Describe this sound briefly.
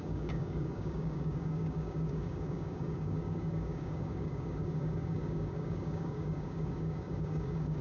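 Steady low mechanical hum, like a fan or small motor running.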